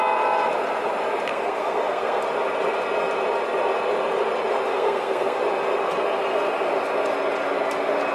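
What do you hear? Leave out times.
Model trains running on track: a steady rolling rumble of wheels and motors.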